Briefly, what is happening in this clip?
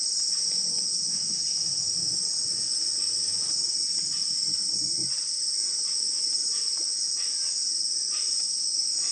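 Steady high-pitched chorus of insects, an unbroken shrill drone.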